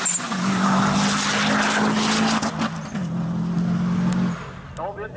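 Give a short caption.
Subaru Impreza WRX STI rally car's turbocharged flat-four engine at high revs as the car drives fast past.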